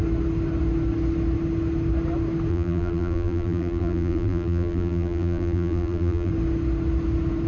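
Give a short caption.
Cabin noise of a Boeing 777-200 taxiing on its engines at idle: a steady low rumble with one loud, unchanging hum.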